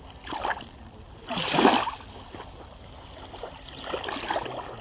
At Amager Strandpark, Copenhagens modern beach site, where the sand is of concrete and the view goes out to aeloic offshore power plants and incoming airplanes to Kastrup Airport, the waves are waves are waves.